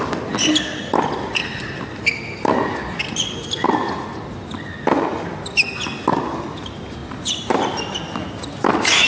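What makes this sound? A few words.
tennis ball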